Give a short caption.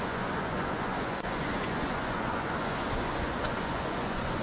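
Steady rush of a high, fast river.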